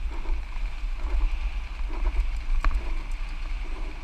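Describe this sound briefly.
Santa Cruz Nomad mountain bike ridden fast down a dirt trail: heavy wind buffeting on the microphone over tyre noise on dirt.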